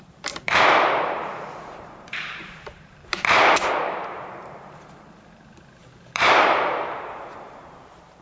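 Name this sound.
gunshot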